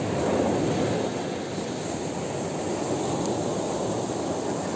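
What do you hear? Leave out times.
Small sea waves breaking and washing up a pebble beach.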